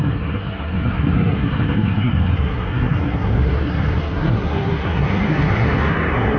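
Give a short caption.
Airbus A321 jet engines running close by as it taxis: a loud, steady rush with a high whine.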